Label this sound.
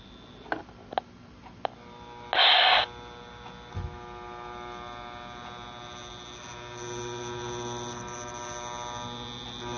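electric motor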